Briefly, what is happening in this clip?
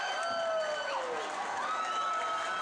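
Crowd cheering a knockout in a Muay Thai stadium, with several long, high shouts that rise, hold and fall over the din.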